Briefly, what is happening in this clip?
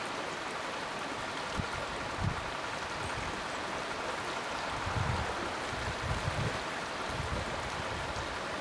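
Stream running steadily past an icy bank, an even rushing water noise.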